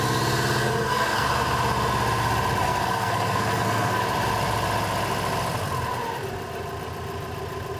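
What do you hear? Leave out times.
Turbocharged 2.5 L Subaru flat-four in a 2002 WRX running while driving, heard close up from inside the engine bay.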